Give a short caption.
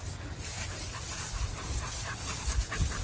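German Shepherd puppies panting as they run and play in grass, with light rustling of paws and steps through the grass.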